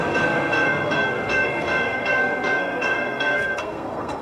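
Railroad crossing bell ringing at about two and a half strikes a second, then stopping about three and a half seconds in. Under it is the fading rumble of the freight train that has just passed.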